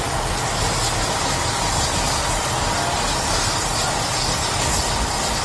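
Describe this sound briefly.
Steady low rumble of engines running, with a hiss over it and faint voices now and then.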